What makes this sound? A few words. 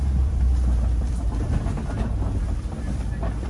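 truck engine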